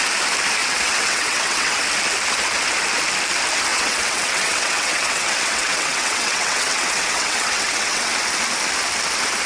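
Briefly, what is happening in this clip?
Small stream flowing.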